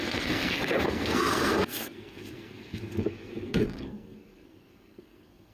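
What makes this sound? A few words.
vehicle noise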